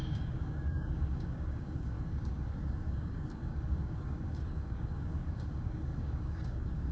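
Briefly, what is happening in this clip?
Steady low rumble of a car cabin.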